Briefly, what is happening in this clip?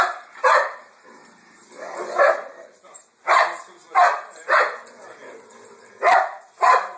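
Dogs barking.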